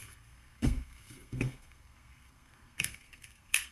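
Hands handling and smoothing curtain fabric and lining on a table: a couple of soft knocks about a second in, then a few light clicks and rustles around three seconds.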